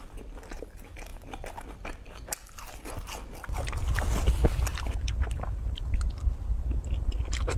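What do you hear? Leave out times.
Close-miked ASMR eating of a soft dessert: many wet mouth clicks and smacks of chewing.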